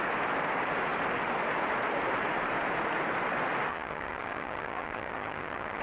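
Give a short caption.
A large concert audience applauding steadily, greeting the soloist and orchestra before the piece.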